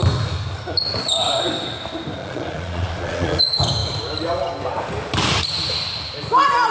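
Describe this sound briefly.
A basketball bouncing repeatedly on the court during half-court play, with players' voices calling out in the background.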